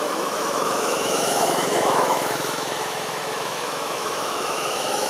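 A passing motor engine running, with fine, even pulsing. It swells to its loudest about two seconds in and then eases slightly.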